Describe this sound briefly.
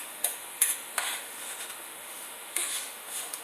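A spoon scraping and clinking against a cooking pot as ground coconut and cumin paste is added and stirred into boiling Malabar cucumber.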